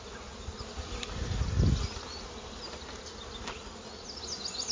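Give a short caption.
Honeybees buzzing steadily around an open hive as bee-covered frames are set back into the box.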